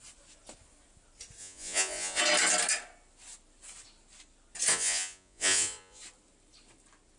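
Metal-on-metal clatter from a stainless-steel mini drum smoker and its lid: a loud ringing clang about two and a half seconds in, then two shorter clanks a couple of seconds later.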